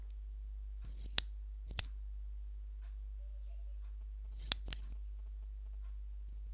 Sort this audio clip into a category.
Sound effects > Other